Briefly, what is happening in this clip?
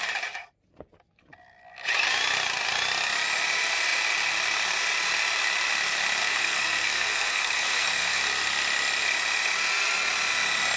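Reciprocating saw cutting through elk ribs where they join the spine.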